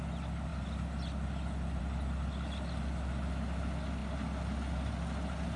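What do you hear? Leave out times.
Tamco All New Pro Z3000 combine harvester running steadily while harvesting rice, its Isuzu 6BG1 six-cylinder diesel and threshing machinery giving a continuous drone that grows a little louder as it comes closer.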